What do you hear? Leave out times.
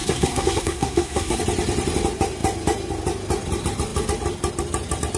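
Engine of a three-wheeled bemo idling, with a rapid, even beat.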